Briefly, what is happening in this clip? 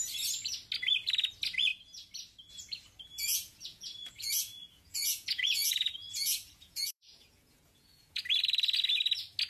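Female prenjak (ashy tailorbird) calling in fast, dry chattering runs of high notes, over and over.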